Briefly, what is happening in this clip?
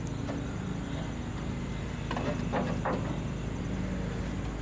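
Slabs of raw baby back ribs being set down and shifted on a smoker's metal grate.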